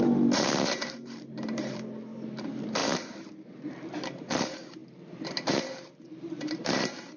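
Cordless impact wrench spinning a car's wheel lug nuts in five short bursts over about six seconds, the first the longest, with light metallic clinks between them.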